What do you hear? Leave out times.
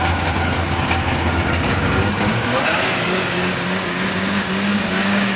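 1975 Arctic Cat snowmobile's two-stroke engine running steadily.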